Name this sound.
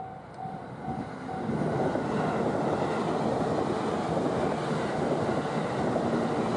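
electric locomotive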